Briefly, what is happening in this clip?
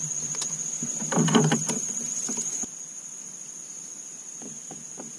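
Insects trilling in a steady, high-pitched drone.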